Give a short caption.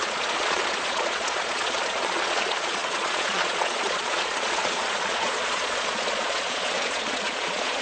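Steady, even rush of flowing water, loud and unchanging.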